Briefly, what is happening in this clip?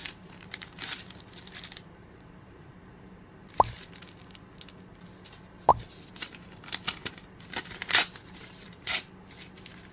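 Product packaging handled by hand: a cardboard box opened, a plastic parts bag crinkling and paper wrapping torn off, with scattered sharp clicks and knocks over a steady low hum.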